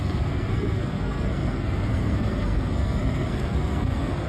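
River water rushing and lapping in small waves, a steady noise.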